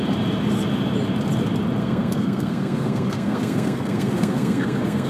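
Steady running noise of an E5-series Shinkansen at speed, heard inside the passenger cabin: a low, even rumble and rush. A faint high whine over it fades out about two seconds in.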